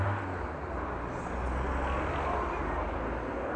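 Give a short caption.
Steady rushing wind and road noise with a heavy low rumble, as heard from a camera on a moving bicycle in traffic.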